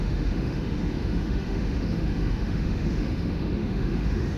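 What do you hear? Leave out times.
Airliner cabin noise during the landing approach: the steady low rumble of the jet engines and airflow past the fuselage, unchanging in level.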